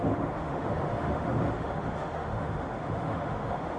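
Steady, even hiss of a light rain just beginning to fall at the start of a thunderstorm.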